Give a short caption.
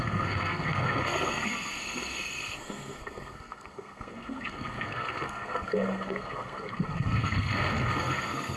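Underwater sound of a scuba diver breathing through a regulator.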